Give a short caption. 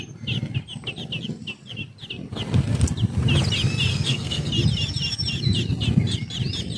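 Nestling songbirds begging at the nest: a rapid, unbroken run of high, thin chirps.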